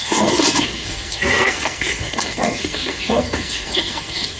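Chickens clucking faintly, a series of short calls with some higher chirps among them.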